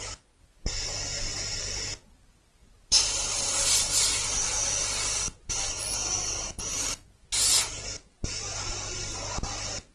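Hot air rework station blowing in repeated bursts of one to two seconds, a hiss over a low fan hum that switches on and off abruptly, while the chip's pins are being worked on.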